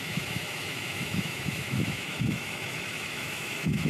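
Color torch firework burning with a steady hiss. Scattered low thumps come through, growing louder near the end.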